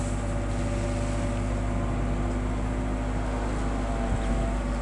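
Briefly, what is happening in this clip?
Hitachi long-reach excavator's diesel engine and hydraulics running steadily under load as the boom swings and the bucket digs.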